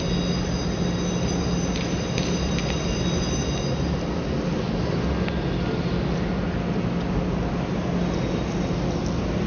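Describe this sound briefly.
Train noise at a railway station.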